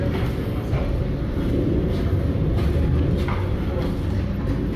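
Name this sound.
footsteps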